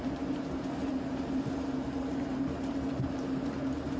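Steady electrical hum of a portable induction hob heating a pan of simmering sauce, with one click near the start.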